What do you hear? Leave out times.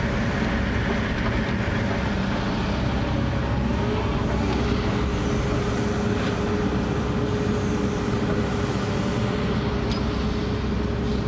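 Case 145D zero-swing excavator's diesel engine running steadily, heard from inside its cab, with the hydraulics whining and changing pitch as the boom swings and the bucket dumps.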